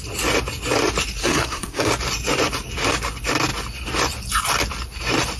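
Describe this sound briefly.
Sonic nugget ice being chewed close to the microphone, a steady run of rapid crunches. A plastic spoon scrapes through the ice in a plastic bag, with a few louder scooping and crinkling bursts.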